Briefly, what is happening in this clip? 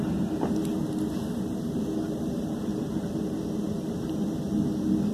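Low, steady rumble with a faint engine hum from a distant freight train at a railroad crossing.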